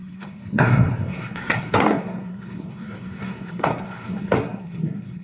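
Hands kneading soft, buttered dough in a bowl: irregular knocks and slaps of hand and dough against the bowl, the sharpest about a half and one and a half seconds in, over a faint steady hum.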